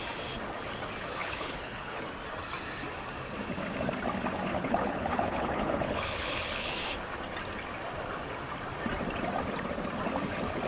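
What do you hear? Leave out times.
Scuba regulator breathing heard underwater.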